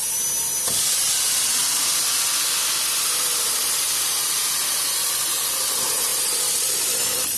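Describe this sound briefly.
Cordless drill driving a hole saw through the body of a rotating biological contactor unit, cutting a drainage hole.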